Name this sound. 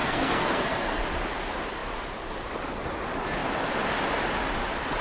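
ocean waves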